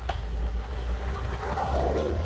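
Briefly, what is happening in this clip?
Skateboard wheels rolling on asphalt with a steady low rumble that grows louder as the board comes closer.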